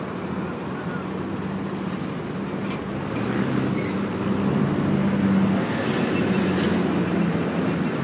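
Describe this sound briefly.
Steady road traffic: car and bus engines running and passing continuously.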